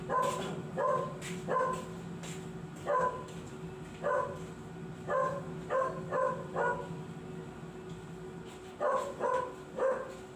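A dog barking repeatedly: a dozen or so short, sharp barks in irregular runs, with a pause of about two seconds after the middle.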